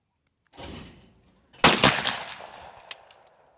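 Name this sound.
shotgun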